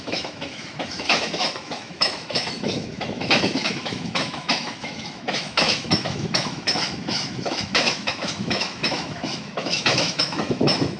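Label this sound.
freight train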